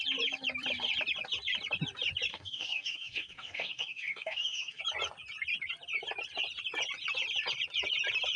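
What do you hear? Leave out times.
A crowd of 12-day-old broiler chicks peeping constantly, a dense high chorus of rapid cheeps.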